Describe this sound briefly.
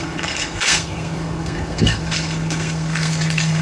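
Scattered small clicks, taps and rustles of hands handling a small cartridge fuse at an open microwave.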